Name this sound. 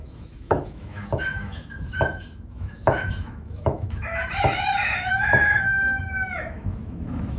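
knife chopping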